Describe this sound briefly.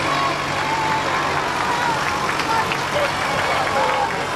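Engine of a truck-built carnival float running steadily as the float rolls close past, under a constant noise of street crowd chatter.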